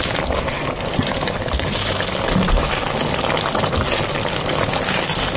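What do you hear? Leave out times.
Thick ground-beef and potato stew in tomato sauce bubbling in a frying pan as it cooks.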